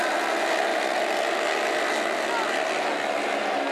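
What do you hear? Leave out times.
A field of midget race cars running together on a dirt oval: many small engines revving and droning at once, their pitches wavering up and down as the cars circulate.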